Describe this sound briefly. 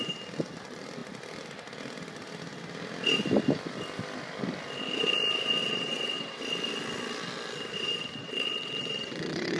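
Several mopeds running as a group rides off down the street, their engine sound fading as they move away.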